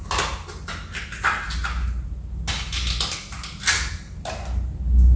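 Short, irregular scraping strokes, one or two a second, from a daikon radish being worked by hand. A low rumble swells near the end.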